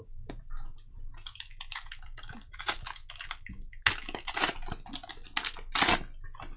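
Foil wrapper of a 2021-22 Panini Donruss basketball hobby pack crinkling and tearing as it is ripped open by hand, with louder sharp crackles about four seconds in and again about six seconds in.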